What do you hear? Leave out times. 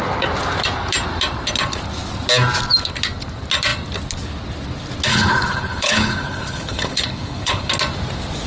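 Wrench and socket clicking and clanking on the wheel bolts as they are loosened.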